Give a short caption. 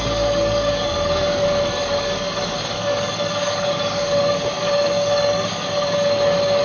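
Minimix 130 electric cement mixer running, its drum turning with a steady motor hum and a steady whine.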